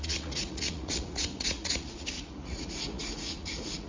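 Nail buffer block scrubbing back and forth over an acrylic-gel fingernail, a fast, even run of faint scratchy strokes, about five a second, with a brief pause about halfway through.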